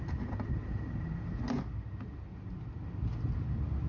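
Handling noise as the speaker's wires and circuit board are moved: a few light clicks and one sharper click a little under two seconds in, over a steady low rumble.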